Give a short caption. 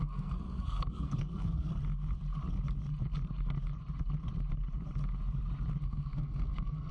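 Mountain bike riding over a rough, rocky track, heard through the ride-mounted camera: a loud, steady rumble of wind and tyre noise on the microphone, with constant small clicks and rattles from the stones and the bike.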